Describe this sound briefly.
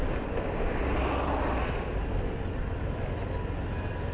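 Road traffic noise.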